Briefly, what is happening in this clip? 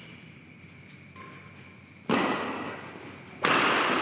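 Badminton rackets striking a shuttlecock in a rally.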